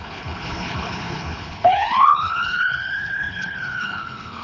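Fire engine siren starting up about two seconds in: one wail that rises quickly, then falls slowly. The truck is setting off on a call-out.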